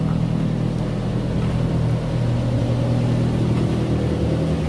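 Daihatsu Gran Max 1.3-litre pickup engine idling steadily, a smooth, even running sound with no rough noises.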